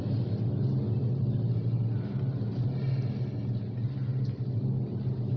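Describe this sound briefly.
Steady low rumble under a faint hum of crowd voices, in a large echoing church nave.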